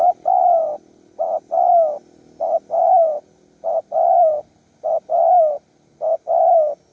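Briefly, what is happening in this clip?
Spotted dove cooing over and over, loud and close: low, mellow coos in groups of two or three, repeated steadily.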